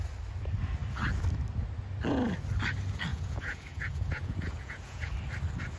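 Small terrier whining in short high squeaks, about three a second, with one longer whine falling in pitch about two seconds in.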